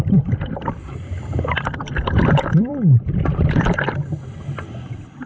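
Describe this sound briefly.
A scuba diver breathing through a regulator underwater.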